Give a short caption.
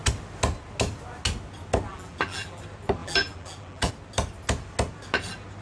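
Chinese cleaver chopping meat on a thick round wooden chopping block.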